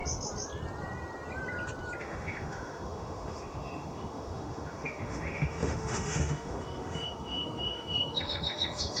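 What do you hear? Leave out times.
Several birds chirping and calling in the trees in short scattered bursts.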